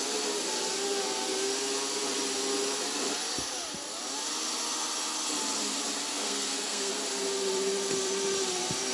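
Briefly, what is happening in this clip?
A power saw cutting through a log.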